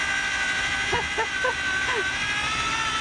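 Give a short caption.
Cordless drill running continuously through a right-angle drill attachment, a steady high whine, as it drives in a bolt fastening a stabilizer fin to an outboard motor.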